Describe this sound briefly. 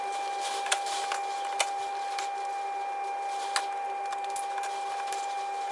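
Milwaukee 3/8-inch cordless mini impact driver running on the Torx screws of a plastic engine undertray: a steady high whine with scattered sharp clicks.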